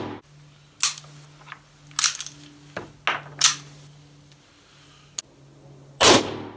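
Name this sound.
pistol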